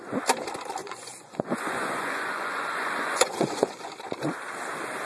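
Rustling handling noise with several sharp clicks and knocks, as hands work the choke on a go-kart's small engine before it is started.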